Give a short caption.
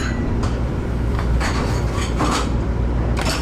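Metal containers and utensils knocking and clinking against a large metal mixing bowl as sauce ingredients are tipped in, over a steady low kitchen hum.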